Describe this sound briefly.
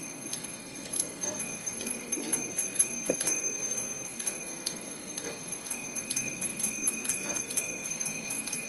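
Brass angel chimes turned by the warmth of their candles: the strikers on the spinning rotor tap the small bells over and over, a light tinkling with a high ringing that carries on between strikes.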